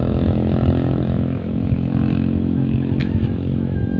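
A small engine running at a steady speed, with a single sharp click about three seconds in.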